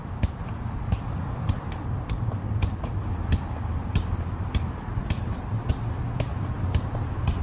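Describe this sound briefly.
Soccer ball being juggled with the feet.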